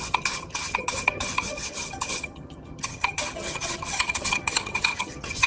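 Hands rubbing and scrubbing dust off the front casing of a Dell OptiPlex 3050 Micro PC: continuous scraping with many quick small clicks and taps of hard plastic.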